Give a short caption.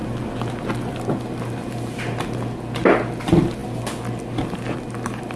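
Whisk stirring a stiff, still-dry corn dog batter of pancake mix, cornmeal, eggs and water in a glass bowl: faint, irregular pattering and light clicks.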